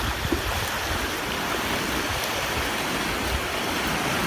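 Small waves washing in over a sandy shoreline: a steady wash of shallow surf.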